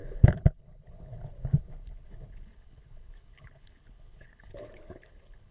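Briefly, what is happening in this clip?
Muffled underwater water movement heard through a camera held just below the surface.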